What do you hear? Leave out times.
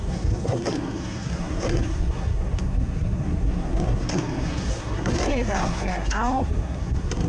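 Rowing shell under way at an easy paddle.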